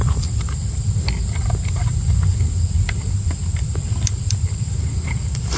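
Steady high-pitched trill of insects, with scattered small plastic clicks and taps as a trail camera's case and buttons are handled; a couple of louder clicks come a little over three and a half seconds in and another near the end.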